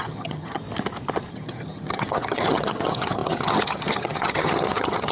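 Plastic packet of whipping cream being torn open and crinkled in the hands. There are scattered crackles at first, then denser crinkling from about one and a half seconds in.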